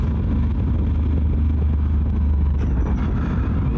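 Motorcycle engine running steadily at low speed, with wind and road noise, heard from the rider's own bike.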